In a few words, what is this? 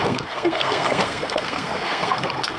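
kayak paddling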